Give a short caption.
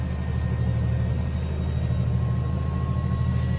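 Karosa B961 city bus heard from inside the cabin.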